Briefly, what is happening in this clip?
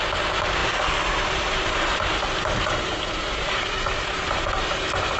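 Mustard greens and potatoes sizzling in a hot non-stick kadai while a silicone spatula stirs them.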